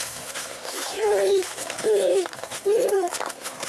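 A toddler's voice making three drawn-out calls, each rising then falling in pitch, about a second apart, with footsteps crunching on thin snow over dry leaves.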